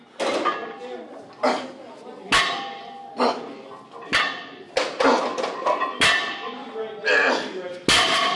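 A 405 lb barbell loaded with metal plates being deadlifted for repeated reps: the plates clank and the bar knocks down on the gym floor again and again, with heavy thuds about every two seconds and the last one near the end.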